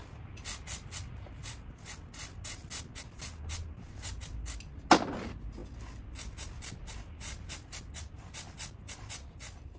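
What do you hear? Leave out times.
Aerosol chain cleaner sprayed onto a motorcycle drive chain in many short hissing bursts as the wheel is turned by hand, with a low handling rumble underneath.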